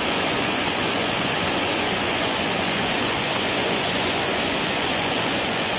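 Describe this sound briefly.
A small waterfall cascading over rocks: a steady rush of falling water.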